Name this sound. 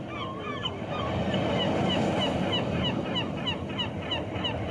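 birds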